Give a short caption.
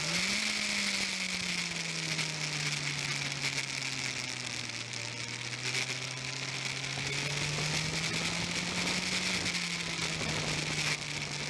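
Motorcycle engine running at part throttle, heard onboard with wind rushing over the camera.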